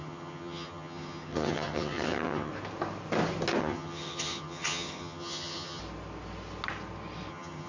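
Handling noises of drawing paper and felt-tip markers: a cluster of rustles and knocks lasting about two and a half seconds, starting about a second in, then three single sharp clicks over the following few seconds.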